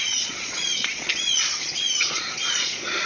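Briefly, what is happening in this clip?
Small bird chirping over and over.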